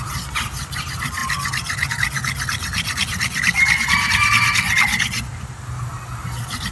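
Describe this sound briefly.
Goldenrod hand-drill spindle twirled back and forth in a cedar hearth board: a fast, continuous wood-on-wood scrubbing of many quick strokes.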